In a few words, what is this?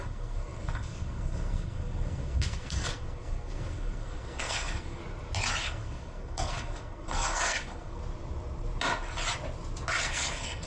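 dishes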